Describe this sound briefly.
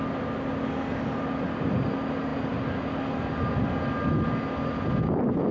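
Distant freight train hauled by an electric locomotive running past: a steady rumble and hum.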